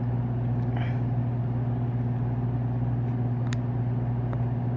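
Steady low electrical hum with a few faint clicks.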